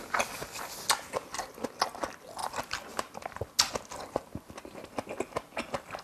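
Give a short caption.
Close-miked eating sounds: chewing and slurping soybean sprouts from a seafood soup, with many small wet clicks.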